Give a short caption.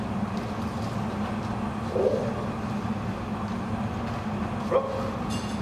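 Steady low background hum.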